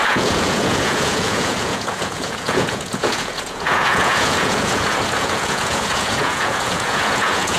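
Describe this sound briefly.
Heavy diesel equipment running steadily.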